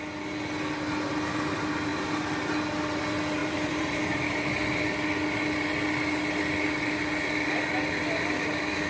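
Steady drone of factory machinery: a constant low hum with a higher whine that grows stronger about halfway through.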